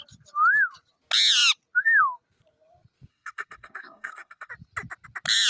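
Caged Psittacula parakeets calling: a loud high screech, two short whistled calls that rise and fall, a second harsh screech, then a run of fast chattering and another loud screech near the end.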